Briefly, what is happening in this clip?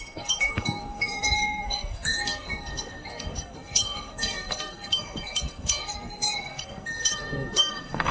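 Wind chimes tinkling: many light, irregular metal strikes ringing at several different pitches.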